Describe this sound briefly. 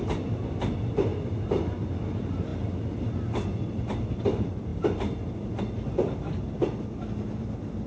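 V-train passenger carriages rolling slowly in at a station: a steady low rumble with sharp clacks of the wheels over rail joints, spaced further apart as the train slows.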